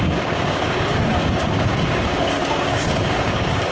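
Steady low rumble of idling vehicle engines and street noise, with a few faint ticks.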